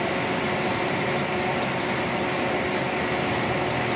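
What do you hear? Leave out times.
Maize silage baler-wrapper running steadily while a round bale is wrapped in stretch film: a constant mechanical drone with a steady whine and no breaks.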